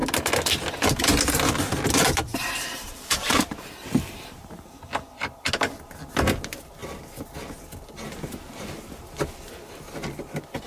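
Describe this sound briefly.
Plastic dash trim bezel of a Toyota T100 being pried and pulled off.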